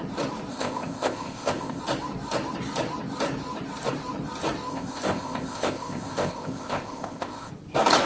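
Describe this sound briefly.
Home printer printing pages of a sewing pattern: a steady run of rapid ticks from the working mechanism.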